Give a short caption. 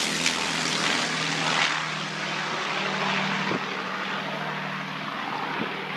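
Avro Lancaster bomber's four Rolls-Royce Merlin engines droning as it passes overhead and flies away, dropping slightly in pitch as it passes. The drone fades steadily and grows duller as the plane recedes.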